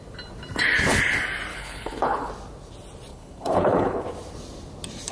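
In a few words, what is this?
wrench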